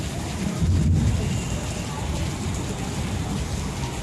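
Heavy rain falling steadily, with a brief low rumble about a second in.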